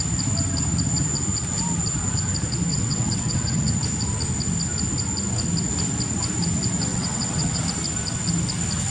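Insects calling: one keeps up a continuous high-pitched trill while another chirps steadily about five times a second, over a low background rumble.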